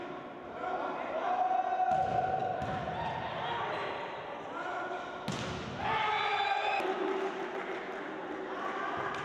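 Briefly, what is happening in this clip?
Volleyball match play: the ball is struck and bounced on the court floor several times, sharp thuds ringing in a large hall, among players' shouts and calls.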